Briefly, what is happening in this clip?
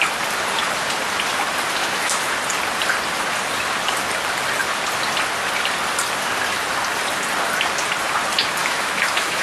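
Steady rain falling, an even hiss with individual drops ticking sharply here and there.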